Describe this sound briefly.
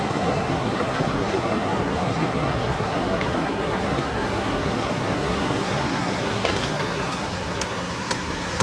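A swollen river rushing over rocks, steady throughout.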